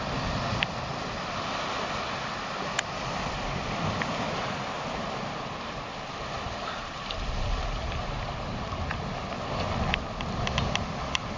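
Steady wash of sea surf in a small rocky cove, with gusts of wind buffeting the microphone, strongest a little past the middle. A few faint clicks sound over it.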